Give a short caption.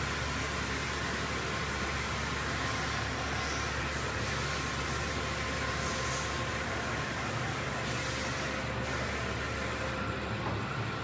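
Steady drone of running machine-shop machinery, with a constant low hum and a few steady tones underneath.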